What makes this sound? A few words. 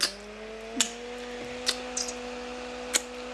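handheld fan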